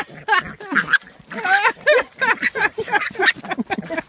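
An animal giving a rapid run of short, high-pitched cries, several a second, loudest at the very start.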